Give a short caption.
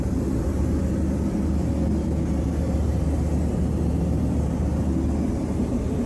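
Steady low rumble of a Boeing 737-800's aircraft noise heard inside its lavatory, unchanging throughout with no flush.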